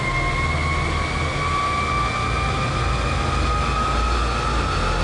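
Meepo City Rider 3 dual-motor electric skateboard at full throttle on a dyno roller, its electric motors whining with a pitch that rises slowly as they spin the drum up, over a steady low rumble from the wheels and drum.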